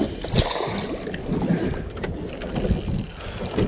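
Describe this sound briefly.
Wind buffeting the microphone over an open boat, with scattered clicks and knocks from a spinning rod and reel being handled while a hooked smallmouth bass is reeled in.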